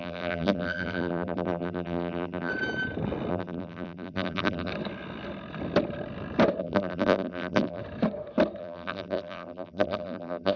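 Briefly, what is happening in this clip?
Cyclocross bike ridden over rough grass: a steady rumble of tyres and wind.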